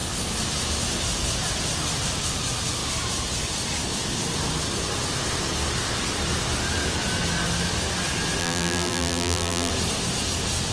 新龍公園, Da'an District, Taipei City - Cicadas and Birds sound
in the Park, Cicadas cry, Bird calls, Traffic Sound
Zoom H2n MS+XY